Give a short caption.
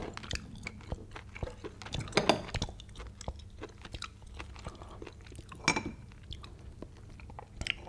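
Close-miked biting and chewing of a whole boiled octopus: a dense, continuous run of short chewing clicks and bites.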